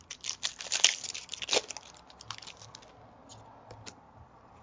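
Foil hockey-card pack wrapper torn open and crinkled: a run of sharp crackling rustles in the first two seconds, followed by a few faint ticks and rustles as the cards are handled.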